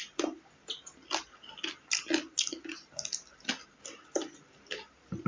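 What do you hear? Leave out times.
Close-up chewing of a mouthful of rice and boiled food: irregular wet mouth clicks and smacks in bursts.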